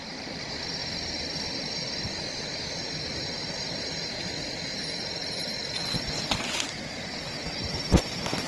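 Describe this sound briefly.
Insects trilling in a steady high drone over open-air background.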